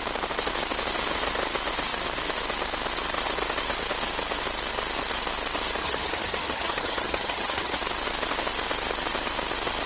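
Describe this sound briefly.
Steady crackling static hiss with a thin high-pitched whine, from the audio channel of an analog 1.2 GHz FPV video link.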